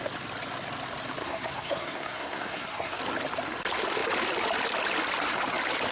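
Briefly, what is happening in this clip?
Shallow rocky stream flowing and babbling over stones close to the microphone.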